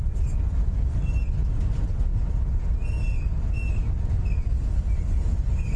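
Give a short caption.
Intermodal freight train's well cars rolling past at close range: a steady low rumble of wheels on rail, with thin high-pitched squeals coming and going.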